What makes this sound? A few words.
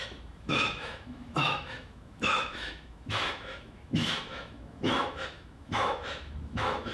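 breathing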